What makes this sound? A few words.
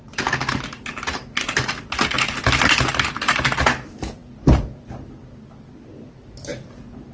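keyboard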